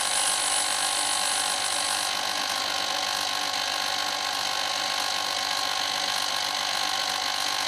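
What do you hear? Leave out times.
Emco Unimat SL mini lathe running steadily, its motor and spindle spinning a small bar in the chuck.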